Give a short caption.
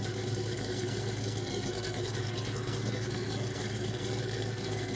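1970 Ford Torino GT's 351 cubic-inch V8 idling steadily, freshly started.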